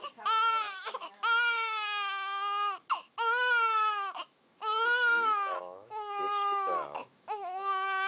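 Three-day-old newborn baby crying hard: a string of about six long, loud wails, each a second or more, with short breaks for breath between them.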